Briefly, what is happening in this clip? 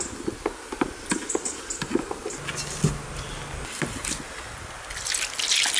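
Boiled potatoes being mashed with a small glass jar in an aluminium bowl: irregular soft squelching presses and light clicks.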